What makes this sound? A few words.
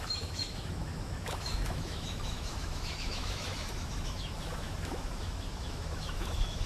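moorhen chick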